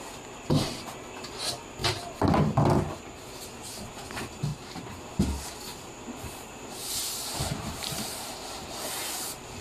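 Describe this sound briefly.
Parts of a boxing punching-ball set being taken out of a cardboard box: irregular knocks and thumps of hard plastic pieces against the box, with a few short stretches of rustling packing.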